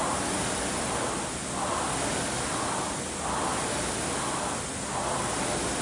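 Air-resistance rowing machine's flywheel fan whooshing in time with hard rowing strokes, one surge of rushing air about every second and a half.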